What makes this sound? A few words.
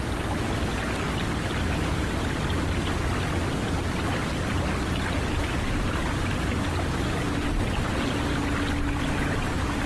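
stream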